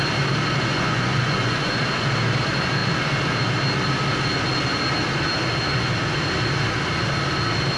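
Ship's engine-room machinery running steadily and loudly: a constant deep drone with a thin, steady high whine over it.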